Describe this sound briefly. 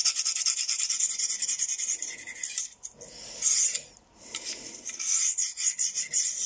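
Steel knife edge scraping across a fine DMT diamond sharpening plate in light, even strokes.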